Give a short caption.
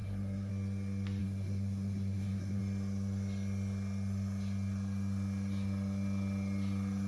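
Bucket milking machine running.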